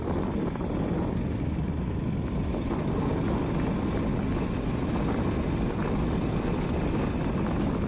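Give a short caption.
Wind buffeting the microphone on a moving motorcycle, a steady loud rumble, with the motorcycle's engine running underneath.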